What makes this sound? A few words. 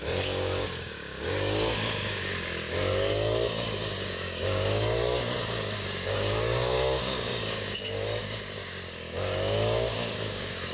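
brush cutter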